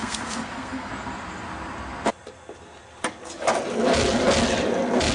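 Skateboard wheels rolling over rough, cracked concrete, a loud rolling noise that starts about three and a half seconds in, after two sharp clicks about a second apart.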